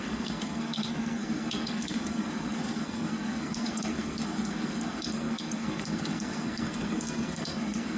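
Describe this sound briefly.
Kitchen faucet running a thin stream into a steel sink, with scattered light clicks and drips as a small bluegill is filleted by knife under the water. A faint steady hum sits underneath.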